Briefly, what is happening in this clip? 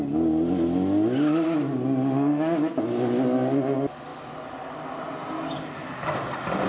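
Citroën DS3 rally car's engine revving hard as it drives the stage, its pitch climbing and dropping sharply with quick gear changes, over several passes.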